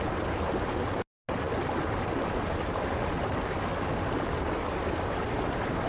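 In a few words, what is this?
water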